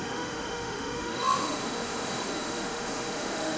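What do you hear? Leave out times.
CNC machine drilling stainless steel with a solid carbide deep-hole drill under spraying coolant: a steady mechanical hum with coolant hiss.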